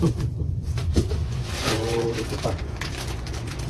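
Items being unpacked from a cardboard box: paper and plastic wrapping rustling and crinkling, with a sharp click near the start. A short pitched call sounds about two seconds in.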